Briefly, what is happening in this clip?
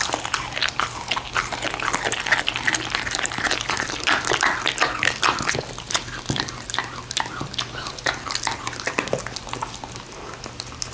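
A dog chewing and biting a piece of roast beef: irregular wet chews and bites.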